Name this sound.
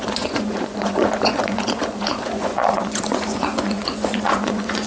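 chewing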